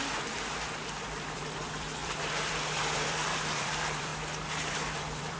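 Steady wind and sea noise with a boat motor running: an even hiss over a low, steady hum.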